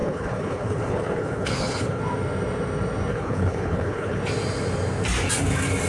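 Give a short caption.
Restroom of an M7 commuter railcar.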